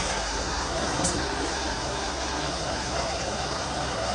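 Steady hum of a high-pressure coolant unit's electric pump motor and cooling fan running, even in level with a fixed set of tones.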